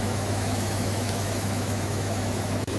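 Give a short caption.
Venison steaks frying in a pan.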